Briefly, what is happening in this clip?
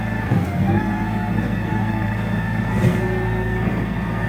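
Small wheel loader's diesel engine running under throttle while the front bucket is worked.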